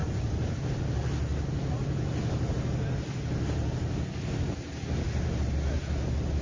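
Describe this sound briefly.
A fishing boat's engine running, with heavy wind noise on the microphone and sea water rushing.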